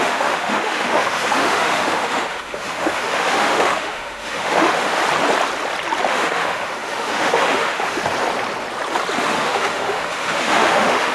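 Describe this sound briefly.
Ocean surf: waves breaking and washing in.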